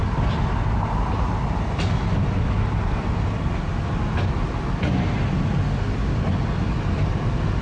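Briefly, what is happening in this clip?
Heavy diesel earthmoving machinery running steadily.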